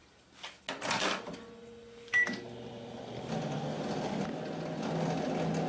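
Old microwave oven being started: a click and clunk about a second in, a single short keypad beep, then the oven starts running with a steady low hum that grows a little louder and holds.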